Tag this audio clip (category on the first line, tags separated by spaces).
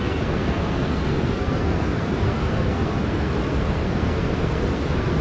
Sound effects > Natural elements and explosions
Tascam dam white-noise urbain 2025 hand-held City Albi Early-morning Wind-cover Saturday WS8 Rode Tarn noise 81000 Early Occitanie FR-AV2 France handheld Single-mic-mono Mono NT5 morning water Outdoor